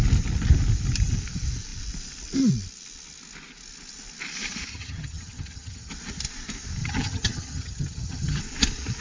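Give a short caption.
Pivot Firebird 29 mountain bike riding down a dirt trail.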